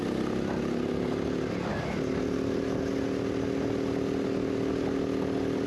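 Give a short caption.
Go-kart engine heard from onboard through a lap.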